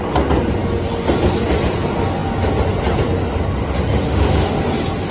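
Kintetsu limited express electric train running along the platform close by: a steady rumble with the clack of wheels over rail joints.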